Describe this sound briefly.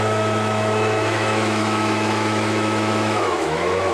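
An engine runs at a steady pitch, drops and rises again several times as it is throttled back and opened up.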